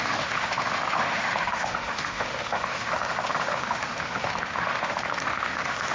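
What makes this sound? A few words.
deep frying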